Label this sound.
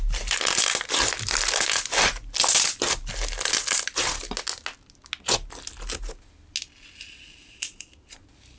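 slime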